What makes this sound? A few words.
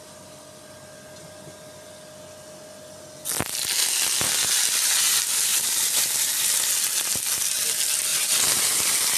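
frying shrimp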